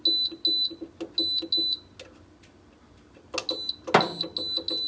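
Dreo DR-HSH005 radiator heater's control panel beeping as its buttons are pressed: a run of short, high beeps, one per press, with soft button clicks. The beeps come in two runs of about six each, with a pause of about a second and a half between them.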